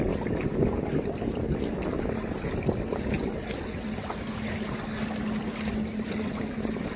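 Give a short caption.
Wind buffeting the microphone, with water slapping and splashing against the hull of a Hobie Adventure Island sail kayak under way on choppy water.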